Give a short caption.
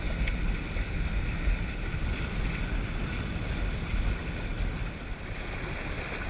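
Water rushing and gurgling steadily past the hull of a Windrider 17 trimaran under sail.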